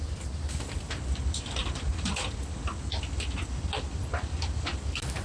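Light, irregular clicks and taps of utensils against dishes, a dozen or so scattered unevenly, the sharpest about three and a half seconds in, over a low steady hum.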